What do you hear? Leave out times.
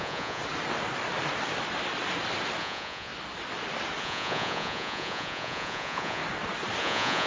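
Small waves breaking and washing up a sandy beach.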